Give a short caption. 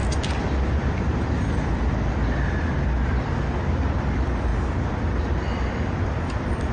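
Steady low background rumble.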